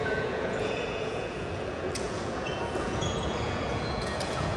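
Badminton play in an indoor sports hall: a few sharp racket hits on the shuttlecock and short, high squeaks of shoes on the court floor, over a steady hall hum.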